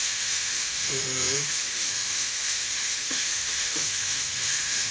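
Ground red chili and spice paste sizzling steadily as it is sautéed in an aluminium wok, a slotted metal spatula stirring it around the pan.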